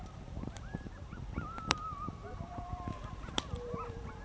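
A pack of coyotes howling and yipping: several wavering, gliding calls overlap one another. Two sharp clicks stand out, about two seconds in and about three and a half seconds in.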